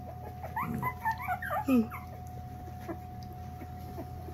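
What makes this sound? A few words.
puppy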